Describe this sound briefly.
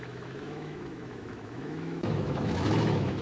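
A formula off-road hill-climb buggy's engine revving, its pitch falling and rising as the throttle is worked.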